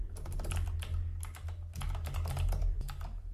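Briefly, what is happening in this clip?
Typing on a computer keyboard: quick runs of keystroke clicks with short pauses between them, as a line of code is entered, over a low steady hum.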